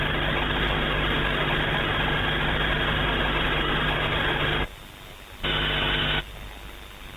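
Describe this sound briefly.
A steady droning hum with hiss.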